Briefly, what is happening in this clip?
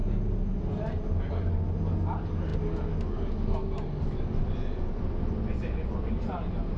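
Cabin sound of a New Flyer D40LF city bus under way, its Cummins ISL diesel engine running over a steady low rumble.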